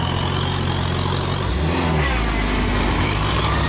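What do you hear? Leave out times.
Lada Niva engine revving hard again and again as it churns through deep mud and water, its pitch climbing and falling with each push.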